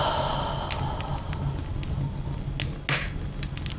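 A slow, soft breath out that fades away over the first second and a half, followed about three seconds in by a short mouth click, over a faint low hum.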